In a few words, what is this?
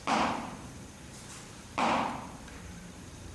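knock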